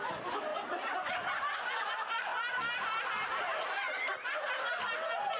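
Audience laughing: many people at once, loud and unbroken.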